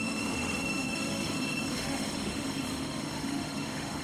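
Train running on the rails, a steady high-pitched whine over a low rumble, slowly fading.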